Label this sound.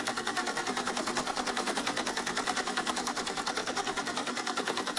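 teletype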